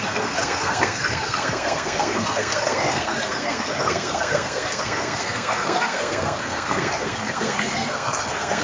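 Small mountain stream rushing steadily over rocks in a cascade, with a brief sharp click near the end.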